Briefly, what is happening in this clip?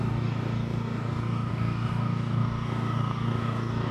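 Briggs & Stratton engine of a Toro TimeMaster 30-inch walk-behind gas lawn mower running steadily.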